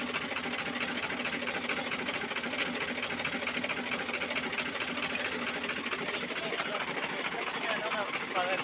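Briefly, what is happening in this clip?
Fiat 480 tractor's three-cylinder diesel engine idling steadily, with a fast, even firing knock.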